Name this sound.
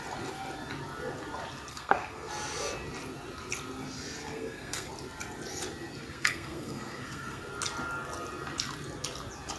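chewing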